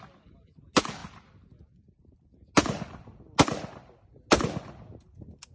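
Short-barrelled Saiga .223 semi-automatic rifle firing five single shots at uneven intervals, each sharp crack trailing off over about half a second.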